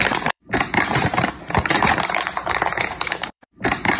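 Dense, irregular crackling and crinkling, with two short dead-silent gaps about half a second in and about three and a half seconds in.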